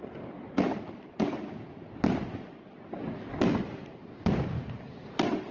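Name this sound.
fireworks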